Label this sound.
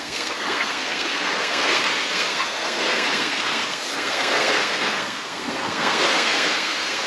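water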